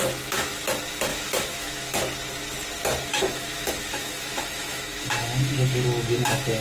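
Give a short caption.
Stainless steel ladle knocking and scraping against a metal pot while it stirs and breaks up minced beef being sautéed, with a faint sizzle underneath. The knocks come quickly and irregularly.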